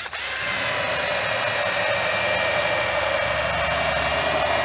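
Cordless drill spinning a wire wheel against a metal entry door, scouring old paint out of the panel grooves down to bare metal. It makes a steady motor whine over a harsh, even scraping hiss, starting a moment in.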